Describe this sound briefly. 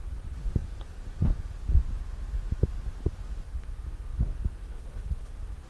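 A kitten's paws patting against a glass sliding door: irregular dull thumps over a steady low rumble.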